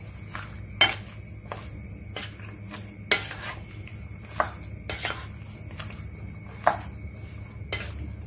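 Wooden spatula stirring and turning chunks of raw jackfruit, jackfruit seeds and drumstick in a non-stick pan. It knocks sharply against the pan about seven times, at uneven intervals of a second or two.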